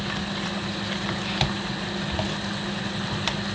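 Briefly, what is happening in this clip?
Potato masher working boiled potatoes in a steel pot.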